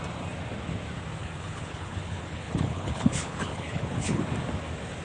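Six-tyre lorry's engine running at low speed, heard from inside the cab, as it crawls along a rough dirt track. A few knocks and rattles come from about three seconds in.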